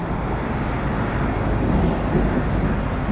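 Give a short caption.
Steady city street traffic noise from cars and taxis passing, a continuous wash of sound with no single event standing out.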